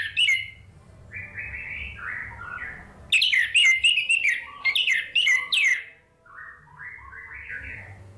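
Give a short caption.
Orange-headed thrush (anis merah) singing. Loud phrases of sweeping whistles and rapid notes alternate with quieter, lower warbled passages, five loud bursts in all, over a faint steady low hum.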